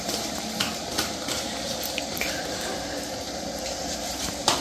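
Steady indoor background noise with a few faint clicks and one sharper knock near the end.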